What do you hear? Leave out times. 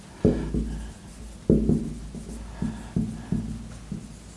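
Whiteboard marker writing on a whiteboard: a run of short, sharp strokes and taps, some with a faint squeak.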